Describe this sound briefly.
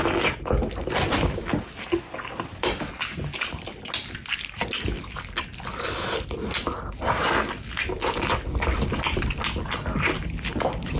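Close-miked eating sounds.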